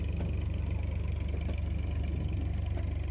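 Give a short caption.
Tractor diesel engine running steadily while it pulls a conveyor-type potato planter.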